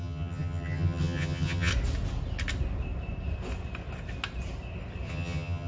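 Scattered light metallic clicks of a small hand tool turning the ignition coil's mounting bolt on a Honda GX35 engine as it is tightened, about five over several seconds, over a low steady background rumble.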